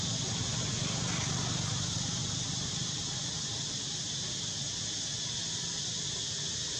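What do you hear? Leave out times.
Steady outdoor background noise: an even rumble with a hiss on top, unchanging throughout, with no distinct call or impact standing out.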